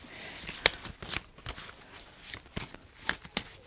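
A tarot deck being shuffled by hand: a soft rustle of cards, then a run of quick, irregular flicks and snaps as the cards slide against each other.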